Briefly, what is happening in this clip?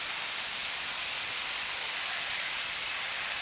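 Water spraying under pressure from a hose through a brass nozzle with a pressure gauge, at about 50 PSI, playing on a window's sill and frame: a steady, even hiss.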